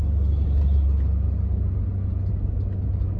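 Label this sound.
car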